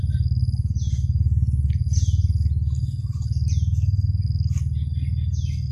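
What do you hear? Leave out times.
A steady high insect trill, cricket-like, with scattered short bird chirps. A low rumble.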